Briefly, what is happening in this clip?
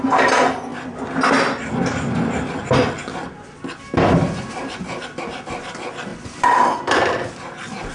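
Kitchen clatter: a string of sharp, irregular clinks and knocks, like dishes or utensils being handled.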